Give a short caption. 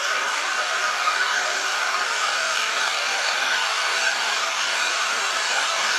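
Home-built metal lathe running idle with its new spindle and chuck spinning, a steady whir with a thin high whine.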